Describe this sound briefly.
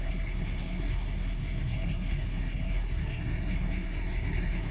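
Hot rod and street rod engines idling and running slowly, a steady, even sound without revving.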